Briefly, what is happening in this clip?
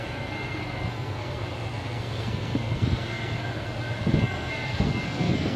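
Steady low rumble of approaching diesel freight locomotives heard from a distance.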